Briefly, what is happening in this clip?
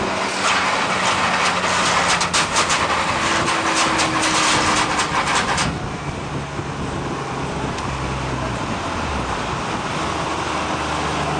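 Lowered mini truck running on the road, its engine revving.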